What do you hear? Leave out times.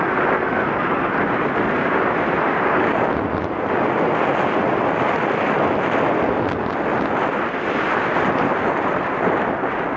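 Steady rush of wind over the microphone of a camera moving fast downhill along a tarmac track, a constant noisy roar with no engine note.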